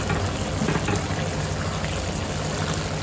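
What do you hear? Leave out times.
Mushroom and fish curry cooking in a pot on the stove with a steady hiss of bubbling and sizzling, stirred with a silicone spatula that knocks lightly against the pot a few times.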